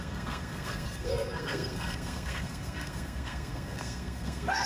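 Pit bull whining while begging for raw chicken: a short falling whine about a second in, then a louder, higher whine near the end that rises and then falls.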